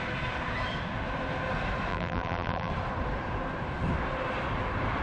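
Strong wind blowing across the microphone during a rain-and-snow squall: a steady rushing noise with a restless low rumble.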